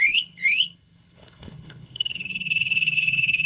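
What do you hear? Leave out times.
Common iora (cipoh) singing its long whistle.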